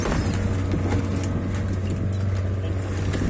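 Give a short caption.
Boat engine running steadily with a low, even hum.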